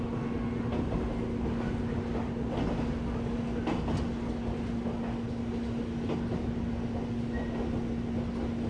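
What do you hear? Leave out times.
Jōmō Electric Railway 700 series (ex-Keio 3000 series) resistance-control motor car running between stations, heard from inside: a steady motor and gear hum with wheels clicking over the rail joints.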